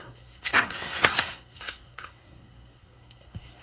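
Page of a paperback picture book being turned by hand: two short, soft paper rustles in the first second and a half, then a couple of faint ticks.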